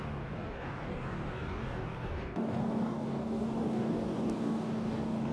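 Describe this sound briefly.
Ford F-150 Raptor pickup's engine and exhaust under hard driving.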